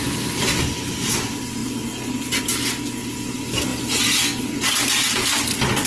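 Metal oven rack and foil-covered loaf pans being handled: scattered short scrapes and crinkles, busiest about four to five and a half seconds in, over a steady low hum.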